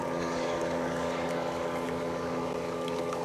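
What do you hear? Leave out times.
Outboard motor on a small aluminium fishing boat running at a steady high speed with the boat on plane, its pitch holding steady.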